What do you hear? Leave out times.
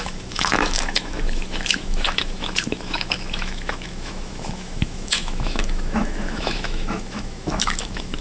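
A person eating close to the microphone, chewing and biting food from a pig-foot boil with many irregular wet clicks and smacks.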